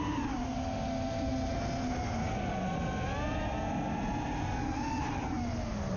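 FPV racing quadcopter's motors and propellers heard from its onboard camera: a loud, steady buzzing whine whose pitch wavers with the throttle, dipping about a third of the way in and again near the end.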